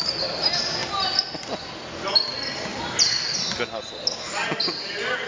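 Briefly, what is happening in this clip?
Basketball game in a gymnasium: a basketball bouncing on the hardwood court, with spectators and players talking and calling out, all echoing in the large hall.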